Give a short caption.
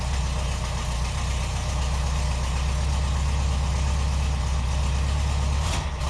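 An engine running steadily close to the microphone.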